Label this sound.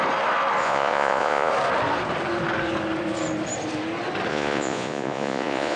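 race car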